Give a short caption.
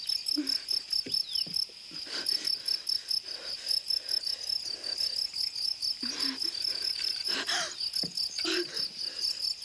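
Crickets chirping in a steady, fast pulsing trill, with occasional brief knocks and rustles over it.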